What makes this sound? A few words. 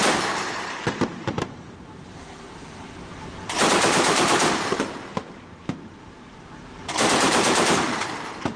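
machine gun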